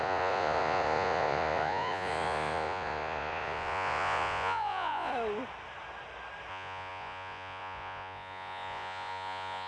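Airbus Beluga cargo jet's turbofan engines running at takeoff power as it speeds down a wet runway and climbs away, a dense, loud rush of jet noise. The noise drops sharply about five and a half seconds in and then carries on more faintly.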